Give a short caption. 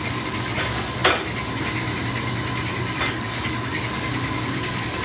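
Automated machining line running with a steady mechanical hum and a constant whine.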